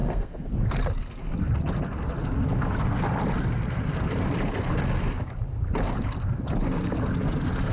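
Wind rushing over an action camera's microphone on a fast mountain-bike descent, with the steady rumble of the bike rolling over the trail. A few sharp knocks break through, one about a second in and two more near the end.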